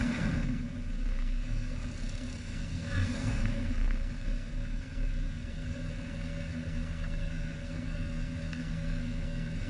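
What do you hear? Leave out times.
Light aircraft engine and propeller of a RANS S7 Courier floatplane running at low taxi power on the water, the note shifting a few times as the throttle is worked.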